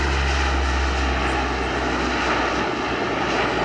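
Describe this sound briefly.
Lockheed P-3 Orion's four Allison T56 turboprop engines running as the aircraft flies past: a steady low propeller drone under a turbine whine that falls in pitch as it passes.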